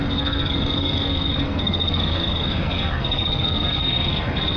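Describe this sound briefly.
High, steady chirping of an insect in an even pulsing rhythm over a low rumble of background noise.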